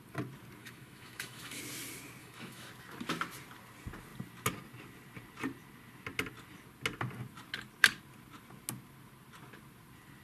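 Hot glue gun being worked over a computer logic board: scattered light clicks and taps of the gun and the plastic case being handled, with a brief soft hiss about one and a half seconds in.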